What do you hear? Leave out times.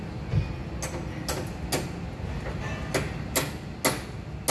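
Hammering.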